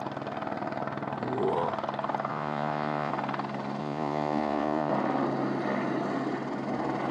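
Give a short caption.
Aérospatiale AS350B2 Écureuil helicopter flying low overhead: its single turboshaft engine and main rotor give a steady low hum over a dense rushing noise.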